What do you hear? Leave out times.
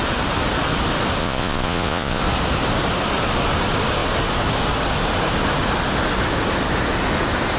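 Steady rush of Makahiku Falls, a tall plunge waterfall, heard across the gorge as an even roar of falling water.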